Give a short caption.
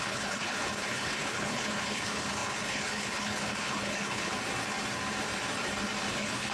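Hyd-Mech S-20A Series II horizontal band saw running, its blade feeding down and cutting through a steel tube under flowing coolant. A steady machine hum and hiss.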